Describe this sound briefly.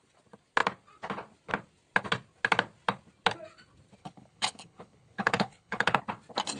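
Wooden mallet striking a carving chisel into a wooden panel.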